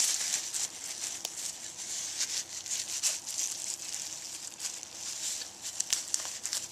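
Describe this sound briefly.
Clear plastic packaging crinkling and rustling in irregular bursts as a CPU waterblock is unwrapped and handled.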